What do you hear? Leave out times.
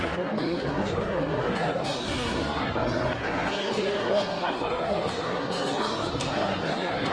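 Basketball game sound in a gymnasium: a ball bouncing on the court amid the voices of players and spectators, echoing in the hall.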